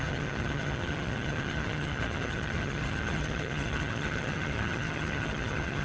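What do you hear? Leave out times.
Steady rushing of whitewater in a river rapid around a moving kayak, an even hiss of water with no distinct splashes.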